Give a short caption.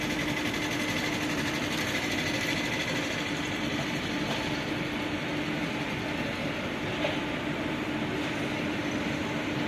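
WAG-7 electric locomotive approaching slowly, a steady running hum with a constant low tone, and a couple of brief clicks.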